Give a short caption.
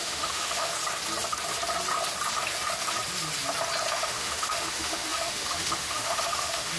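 Kitchen tap running steadily, its water stream splashing onto a plate, with irregular splashes from a budgerigar bathing under it.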